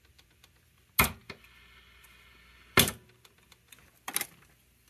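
Three sharp knocks, the first two loudest and about two seconds apart, a third softer one a little over a second later: handling noise from working on the opened radio chassis.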